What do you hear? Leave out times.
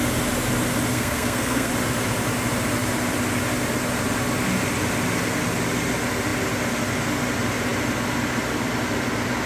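Seydelmann K120 AC8 bowl cutter running empty with a steady mechanical hum and a constant low tone.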